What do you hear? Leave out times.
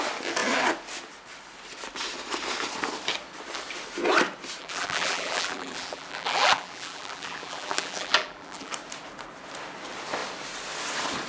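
Zippers on a softshell jacket being pulled open and shut, a string of short zips of varying strength.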